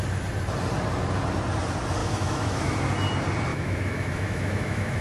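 Steady, loud low rumble of a passenger ferry's engines, with a faint thin high whine coming in about halfway through.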